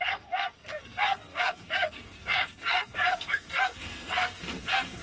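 Rabbit-hunting dogs (podengos and crosses) yelping repeatedly in quick succession, about three short high yelps a second, as they work the scent of rabbits.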